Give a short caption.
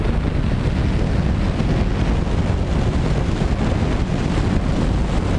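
Wind buffeting the microphone of a camera mounted on a flying radio-control Twin Otter model aircraft, a steady rushing noise heaviest in the low end, with a faint hum from its twin propellers underneath.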